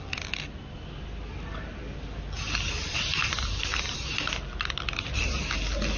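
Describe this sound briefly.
Aerosol spray-paint can hissing in two bursts.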